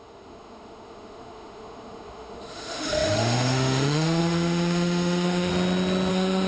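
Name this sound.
quadcopter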